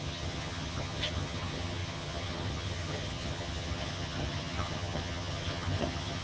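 Potato wedges frying in shallow oil in a skillet: a faint, steady sizzle with a couple of sharper clicks, about a second in and near the end.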